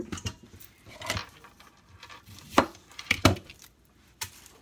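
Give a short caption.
Kitchen utensils and dishes being handled on a countertop: a scatter of separate knocks and clinks.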